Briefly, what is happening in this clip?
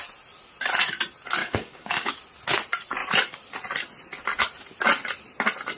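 Small hand trowel scraping and chipping into hard, stony earth and bricks knocking as they are handled: short, irregular scrapes and clicks.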